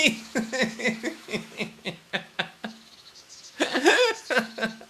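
A man laughing helplessly, a rapid run of short "ha" bursts at about four a second for some three seconds. A louder burst of laughter comes about three and a half seconds in, then it dies away.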